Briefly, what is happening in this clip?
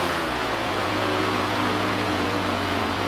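Rotax 912 ULS flat-four aircraft engine with its propeller running steadily on a test stand.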